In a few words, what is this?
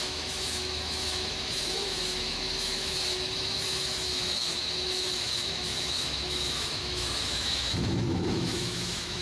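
machine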